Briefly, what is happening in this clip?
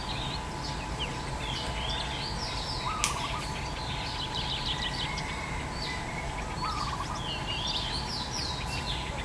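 Wild birds chirping and twittering in the trees, many short high calls overlapping.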